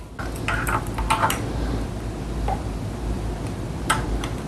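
Light metallic clicks and taps from hand tools and throttle parts being handled: several in the first second and a half, then one sharper click about four seconds in.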